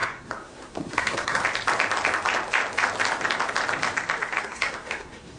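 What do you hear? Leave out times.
Audience applauding.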